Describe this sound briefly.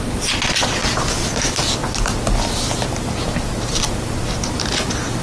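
Pages of a hardback book being turned and smoothed flat by hand: light paper rustles and soft ticks in small clusters.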